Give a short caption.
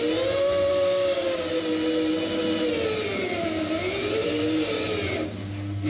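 Corded electric drill boring into a sheet-metal partition panel: the motor whines.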